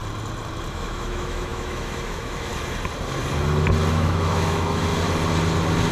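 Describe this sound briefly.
Open-exhaust speedboat engine starting up after a few knocks and running off across the water, its sound slowly falling in pitch as it pulls away.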